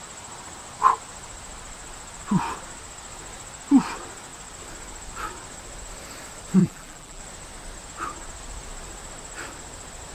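A man's short, forceful exhalations, one with each push-up, about one every second and a half, seven in all.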